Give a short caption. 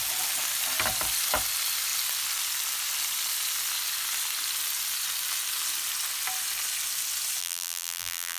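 Pork chops sizzling steadily in a hot grill pan, with a few light knocks of tongs against the pan as the meat is turned.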